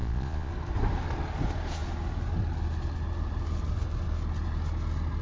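Tractor engine running steadily, a low even drone, with a few short rustles and crackles of dry hay as a hand handles a freshly made small square bale.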